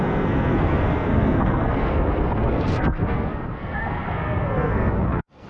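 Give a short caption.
Loud rushing of whitewater rapids around a kayak, with water splashing over the bow as it runs through the foaming drops.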